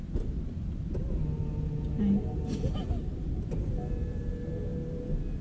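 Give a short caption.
Car engine idling, heard from inside the cabin as a steady low rumble.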